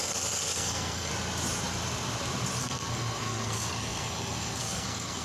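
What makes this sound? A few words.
hand pump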